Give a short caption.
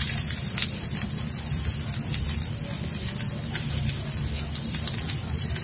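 Hot ghee tadka with cumin, dried red chilies and Kashmiri chili powder poured onto a bowl of cooked urad dal, sizzling and crackling as it hits.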